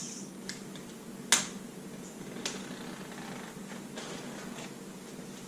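Sharp clicks and light plastic crackles from handling a sealed MacBook Pro box and picking at its plastic wrapping, with one loud click about a second in. A steady low hum runs underneath.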